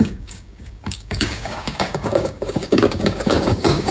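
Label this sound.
fork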